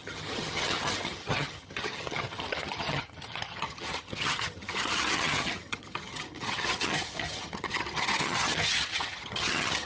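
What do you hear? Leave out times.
Paper wrapping crinkling and rustling in irregular bursts as pastries are handled.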